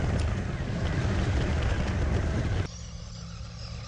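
Loud rumbling noise of a 1/12-scale RC truck driving over gravel, picked up by a camera riding on the truck. It cuts off abruptly a bit under three seconds in, giving way to a quieter, steady low hum with a faint hiss.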